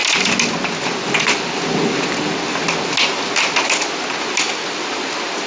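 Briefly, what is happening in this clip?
Heavy downpour.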